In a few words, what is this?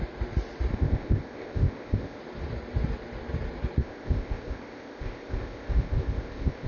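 carbide burr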